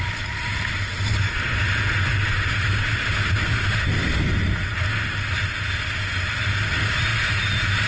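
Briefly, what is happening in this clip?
Skis hissing and scraping over packed, tracked snow on a downhill run, swelling and fading with each turn, over a steady low rumble of wind on a GoPro.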